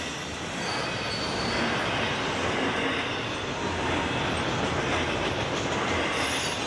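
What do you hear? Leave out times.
Double-stack intermodal freight cars rolling past in a steady rumble of steel wheels on rail, with high-pitched wheel squeal coming and going as the cars round the curve.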